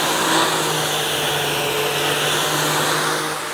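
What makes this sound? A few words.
vacuum cleaner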